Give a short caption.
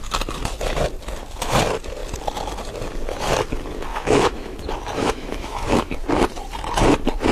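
Frozen shaved ice being bitten and chewed close to a lapel microphone: a continuous, irregular series of crisp crunches.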